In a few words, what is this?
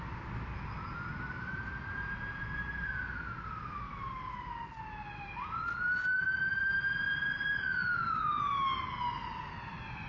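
siren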